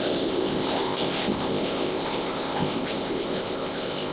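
Kitchen tap running in a steady stream while hands are washed under it.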